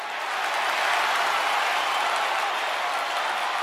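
Audience applause, fading in over the first second and then steady.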